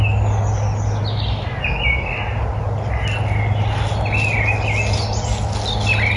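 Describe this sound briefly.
Wild birds singing and calling, an unbroken stream of short chirps and warbling phrases from several birds, over a steady low hum.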